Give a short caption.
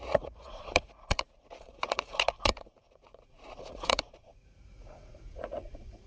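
Metal parts of a Yamaha SVHO supercharger drive being handled on the shaft: a run of sharp clicks and scrapes.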